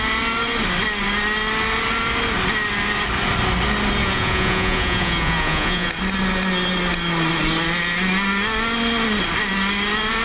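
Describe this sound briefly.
Tony Kart KZ125 shifter kart's 125cc two-stroke engine at racing speed, heard on board: the pitch climbs hard, drops back, and climbs again over and over as it accelerates through the gears and slows for corners.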